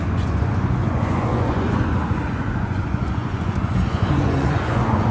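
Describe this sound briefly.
Road traffic: a steady low hum of car and van engines with tyre noise as vehicles pass.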